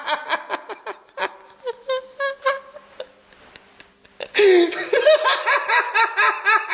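A man laughing uncontrollably in rapid runs of pitched ha-ha pulses, about five or six a second. Partway through the laughter thins into a drawn-out high squeal and then a breathless near-silent pause, before bursting out loudly again about four seconds in.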